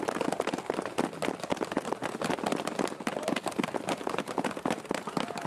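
Dense, irregular crackling made of many small, rapid pops, from burning fire-show props.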